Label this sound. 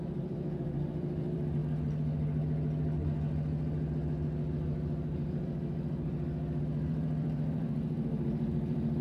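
car engine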